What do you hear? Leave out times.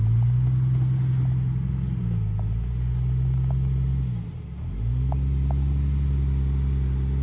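Lifted off-road Jeep's engine working under load while rock crawling, its revs rising and falling again and again as it climbs over rock ledges, with a few light clicks.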